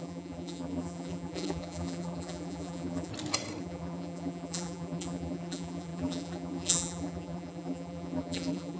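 Fingers picking flesh off the bones of smoked fish (tinapa), making scattered small wet clicks and squishes, the sharpest one about seven seconds in, over a steady low hum.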